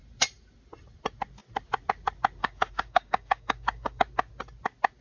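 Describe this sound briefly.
A knife chopping on a cutting board: a few single cuts.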